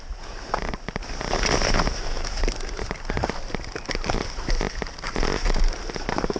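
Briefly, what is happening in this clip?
Ski touring heard through a body-worn camera: skis and poles crunching and clicking in wet snow, with dense irregular patter like wet snow hitting the camera, over a low wind rumble.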